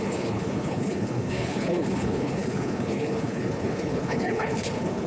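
Indistinct voices over a steady background hum, with a short burst of voice about one and a half seconds in and more voices near the end. A single sharp click comes shortly before the end.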